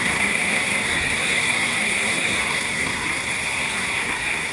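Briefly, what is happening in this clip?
Helicopter running on the ground with its main rotor turning.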